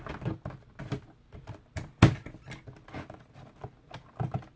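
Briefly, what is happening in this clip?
Cereal-box cardboard being handled and cut on a sliding-blade paper trimmer: scattered clicks, taps and rustles of the board, with a few longer scraping strokes of the cutter.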